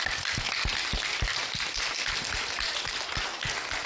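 Audience applauding, with one pair of hands close by clapping loudly and evenly about four times a second over the spread of clapping.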